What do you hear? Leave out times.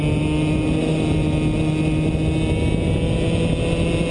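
100cc two-stroke go-kart engine running at high revs through a lap, heard from on board the kart.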